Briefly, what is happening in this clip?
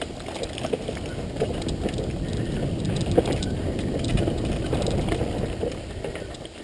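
Mountain bike on a dirt trail: tyres rumbling over the ground with scattered rattles and clicks from the bike.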